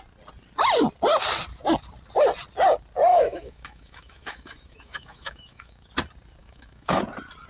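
A dog barking, about five barks in quick succession, followed by one more sharp sound near the end.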